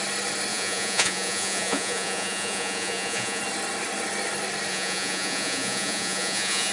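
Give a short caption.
Miter saw running and cutting through a thick glued-up strip board.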